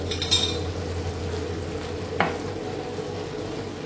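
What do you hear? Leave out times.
A spoon stirring a thick chicken curry with fenugreek leaves in a pan as it simmers.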